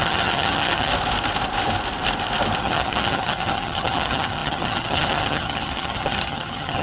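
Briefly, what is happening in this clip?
Car cabin noise while driving on a wet road: a steady hiss of tyres on the wet surface over the engine's hum, with a few faint knocks from the windscreen wipers sweeping.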